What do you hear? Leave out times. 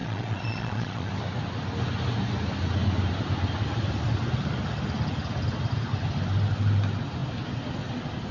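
Street traffic: a steady low engine rumble from passing vehicles, swelling a little now and then.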